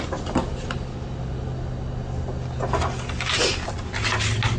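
Paper magazine being handled and laid down on a table: a couple of light taps in the first second, then soft page rustles later on, over a faint low hum.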